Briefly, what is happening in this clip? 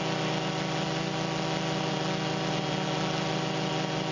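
Multirotor drone's electric motors and propellers running with a steady hum, heard from the camera carried on the drone.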